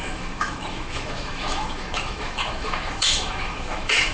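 Close-up mouth sounds of eating rambutan: scattered soft wet clicks and smacks while chewing the fruit, with two sharper smacks in the second half.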